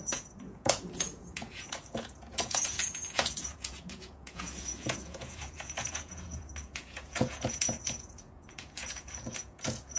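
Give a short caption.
A small bell on a feather wand cat toy jingling and rattling in irregular bursts as the wand is jiggled.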